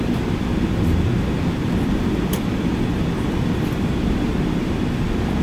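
Steady low cabin rumble inside a Boeing 747-8 airliner as it taxis, from the engines and air conditioning, with a faint click about two and a half seconds in.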